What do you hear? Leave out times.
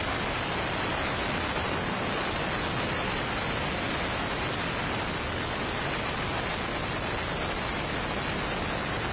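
Steady, loud engine and air noise from a light sightseeing aircraft in flight.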